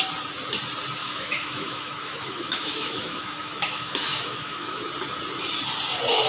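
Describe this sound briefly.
Palm sugar syrup boiling hard in a metal wok, a steady hiss of bubbling as it boils down to thicken. A metal slotted spoon scrapes and taps against the wok several times.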